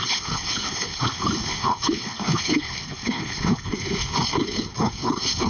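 Lions growling over meat: a male warning off a lioness from his food, with short rough growls coming a few times a second.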